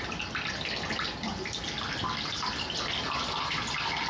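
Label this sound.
washing machine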